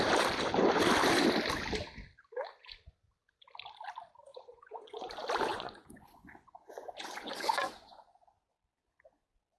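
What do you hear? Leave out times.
Shallow stream water splashing and sloshing as a person in waders wades and works a hand net against the bank, the usual way of driving fish into a jokdae.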